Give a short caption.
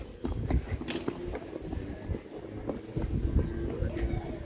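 Footsteps on stone paving as people walk and small children run, with low rumbling from wind or handling on the microphone and faint voices.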